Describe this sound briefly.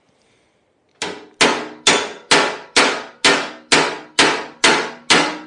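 Panel hammer beating the steel legshield edge of a Lambretta scooter against a metal dolly block held behind it.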